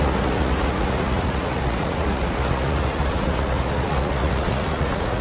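Ocean surf breaking and washing over rocks along a rocky shore, a steady rush of water without distinct single wave crashes.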